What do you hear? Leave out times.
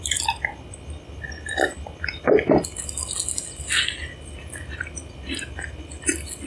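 A person chewing a mouthful of soft pan dulce (Mexican sweet bread), with short wet mouth clicks and smacks.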